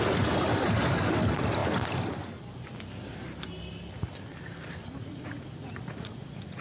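Fast-flowing river water rushing and splashing, which stops abruptly about two seconds in, leaving a much quieter outdoor background. A bird chirps briefly soon after.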